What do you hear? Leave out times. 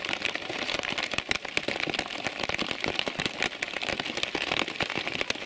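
Heavy rain falling, a dense, steady patter of countless drops striking close by.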